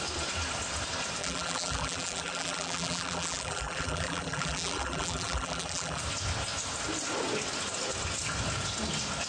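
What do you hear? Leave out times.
Steady rushing, hissing noise from the dance piece's sound score, with a faint steady tone running through it and no beat or voices.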